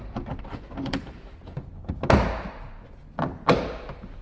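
A car's plastic bumper cover knocking and clicking against its quick-release fasteners as it is worked into place by hand: a handful of sharp knocks with smaller clicks between, the two loudest past the middle.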